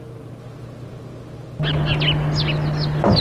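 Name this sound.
door knock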